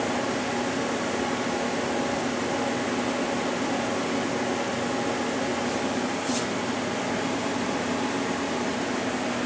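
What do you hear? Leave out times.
1997 Bridgeport PowerPath 15 CNC lathe, powered up, humming steadily with several held tones.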